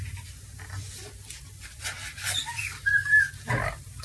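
A brief, faint, high whine from an animal a little after three seconds in, over a low steady hum.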